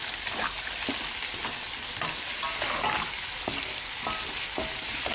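Minced chicken and diced carrot sizzling in a metal wok with a little water, stirred with a spatula that scrapes and knocks against the pan several times over the steady frying hiss.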